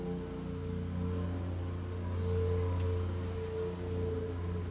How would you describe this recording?
a worker using a machine during a street renovation, the sound work in resonnance with this wide street.